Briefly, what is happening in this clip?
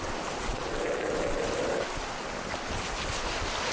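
Surf washing on a beach.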